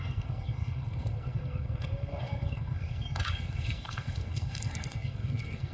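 Hands working through a fishing net to pick out the catch: soft rustles and scattered small clicks over a low steady rumble, with a sharper click about three seconds in.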